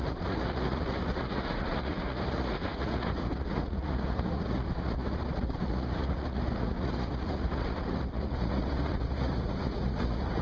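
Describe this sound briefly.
Steady, loud wind rush on the microphone of a vehicle moving at road speed, with engine and tyre noise mixed in underneath.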